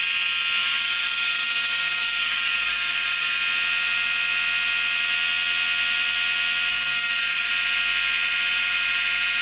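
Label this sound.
commutator lathe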